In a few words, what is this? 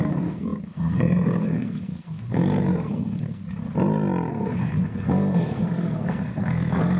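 lion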